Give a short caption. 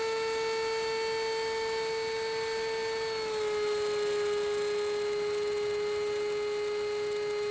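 Radio-controlled L-39 Albatros model jet in flight, heard from on board: a steady high whine from its engine over a rush of air.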